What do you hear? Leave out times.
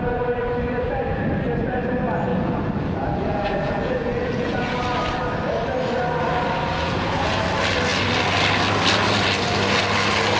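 A pack of racing trucks' big turbo-diesel engines running hard around the circuit, several at once, their pitch climbing in steps through gear changes.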